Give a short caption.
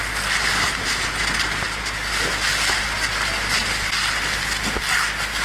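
Burning wreckage crackling and popping in short snaps over a steady low engine rumble.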